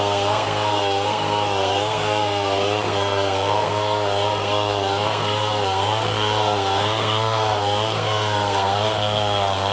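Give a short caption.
Two-stroke chainsaw running at high revs under load, ripping lengthwise along a santol log; its note wavers steadily as the chain bites.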